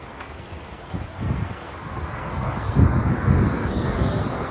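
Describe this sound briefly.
Road traffic passing close by: a pickup truck drives past while wind buffets the microphone in low rumbles.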